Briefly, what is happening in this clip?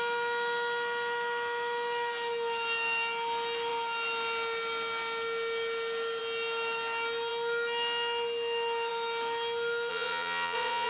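Table-mounted router running at a constant speed with a steady whine, as the edge of a wooden toy car body is fed around the spinning bit.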